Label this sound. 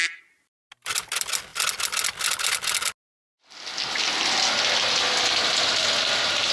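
rain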